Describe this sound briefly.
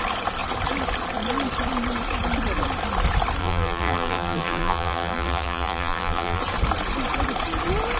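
Shallow water trickling steadily down a flat stone channel and spilling into a still pool.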